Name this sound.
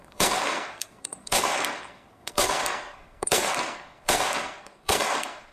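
pistol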